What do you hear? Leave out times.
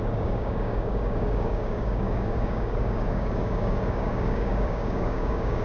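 Old Nissan Patrol four-wheel drive cruising at highway speed, its engine drone and tyre and road noise heard steadily from inside the cabin.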